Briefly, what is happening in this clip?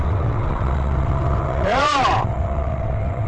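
CSX diesel freight locomotives blowing a multi-tone air horn for the grade crossing.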